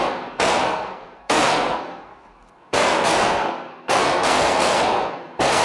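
Rifle shots from several shooters on a firing range: about nine sharp reports at uneven intervals, some in quick pairs or threes, each dying away slowly in an echo.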